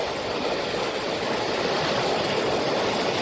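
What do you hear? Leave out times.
Sea waves breaking and washing over a flat rock shelf.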